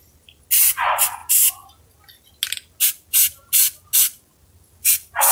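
Krylon aerosol spray-paint can hissing in about ten short bursts, each a fraction of a second, with brief gaps between them, as light coats of matte paint go on.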